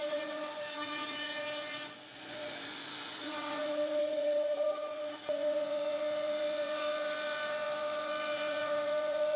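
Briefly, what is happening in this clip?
CNC router spindle whining steadily while its bit carves curved grooves into a wooden panel, with a hiss of cutting wood. The whine breaks off briefly several times.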